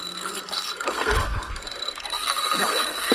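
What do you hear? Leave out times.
Baitcasting reel being cranked as a topwater spook lure is walked back across the river surface, with small splashes and a few low knocks. A thin, steady high-pitched whine runs underneath.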